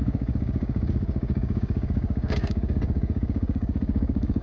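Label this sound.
dirt bike engine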